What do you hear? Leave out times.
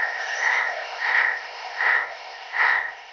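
Steam exhaust chuffs from the ESU LokSound sound decoder of an HO-scale Rivarossi Blue Ridge 2-6-6-6 model locomotive, played through the model's small onboard speaker as it runs slowly.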